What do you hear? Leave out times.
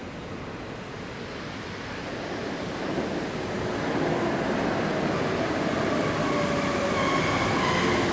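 Electric train running on the line.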